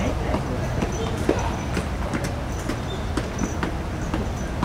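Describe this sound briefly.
Irregular sharp clicks and knocks over steady background noise, with faint voices.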